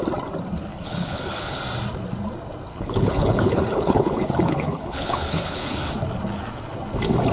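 Scuba diver breathing through a regulator, heard underwater. Two inhalations, each a hiss about a second long, come about four seconds apart, with the low rumble of exhaled bubbles between them.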